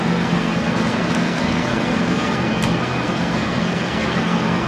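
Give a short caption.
Steady hum and noise of bakery production-line machinery, with a few faint clicks.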